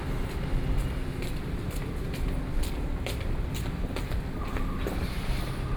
Siaogang Station, Kaohsiung City - Walking in the station
Walking in the station